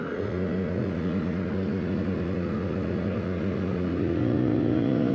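Keeway TXM125 motorcycle's single-cylinder 125 cc engine pulling at a steady note through a bend, then rising in pitch and getting a little louder as the throttle opens over the last couple of seconds.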